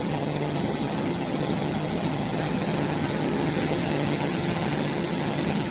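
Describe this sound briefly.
Steady rushing noise of wind and sea waves, without a break.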